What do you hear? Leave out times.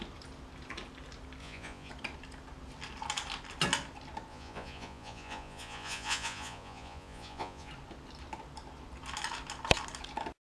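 Labrador/Boxer mix dog with its muzzle in a stainless steel bowl.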